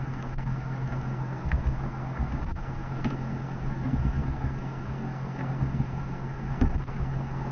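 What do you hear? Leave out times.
A steady low hum with an uneven low rumble underneath, swelling and fading.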